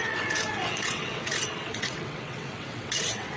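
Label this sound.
ratchet wrench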